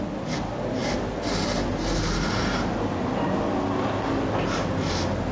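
Pencil scratching across drawing paper in short, irregular sketching strokes, with a longer run of strokes about a second in.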